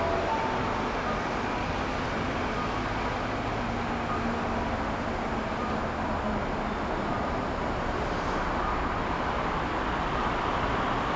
Hanazono train station, Kyoto - broken halogen, fast train passing